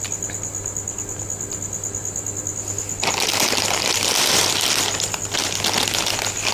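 Plastic film wrapping of an instant-noodle multipack crinkling as it is picked up and turned over in the hand, starting about three seconds in. Before that there is only a faint, steady, high pulsing tone.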